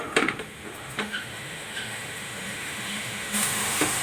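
A paratha frying in butter in a nonstick pan, sizzling steadily, with a few sharp clicks of a silicone spatula against the pan in the first half second. The sizzle grows louder about three and a half seconds in, and another click comes near the end.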